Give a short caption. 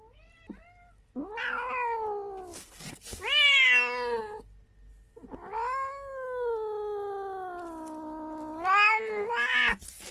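Cat in labour yowling: about six drawn-out meows, mostly falling in pitch.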